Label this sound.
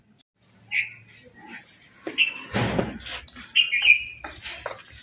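bird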